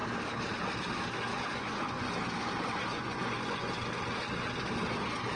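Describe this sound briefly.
Tractor engine running steadily while driving a PTO-powered stone crusher through stony ground.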